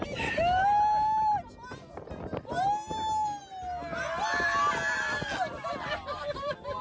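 Excited people shouting long drawn-out calls while a red snapper is reeled to the boat, with the fish splashing at the surface about halfway through.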